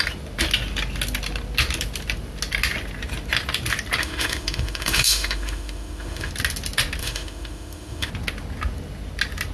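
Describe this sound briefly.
Irregular plastic clicks, taps and light rattles of a Hasbro Night Ops Ratchet Voyager-class Transformers figure being transformed by hand into robot mode, with a handful of louder snaps as parts lock into place.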